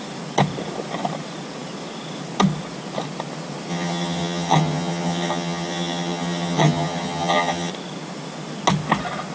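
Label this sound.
chopping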